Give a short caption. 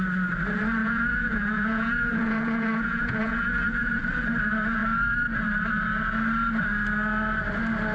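KZ racing kart's 125cc two-stroke engine heard from onboard at racing speed, its pitch rising and falling over and over as the kart accelerates and slows through the corners.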